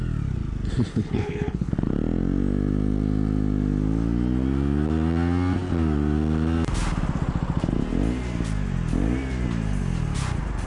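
KTM Duke 125's single-cylinder engine through an Akrapovic exhaust, pulling hard with the pitch climbing steadily, then dipping as it shifts up about five and a half seconds in. Later it drops down with short throttle blips and settles to an even idle near the end.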